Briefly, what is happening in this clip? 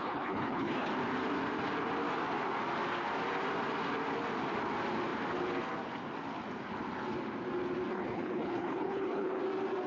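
A pack of late model stock car V8 engines running at racing speed on an oval, a continuous drone of several overlapping engine notes that waver in pitch.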